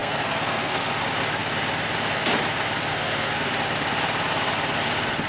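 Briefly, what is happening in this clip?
An engine idling steadily.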